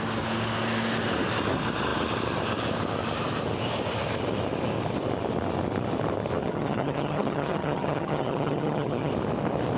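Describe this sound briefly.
Wind rushing over the microphone with road and engine noise from travelling at speed behind a coach.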